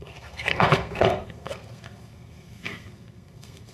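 Objects being handled and set down: two sharp knocks close together about a second in, then two lighter taps.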